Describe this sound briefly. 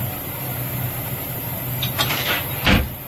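Kitchen clatter.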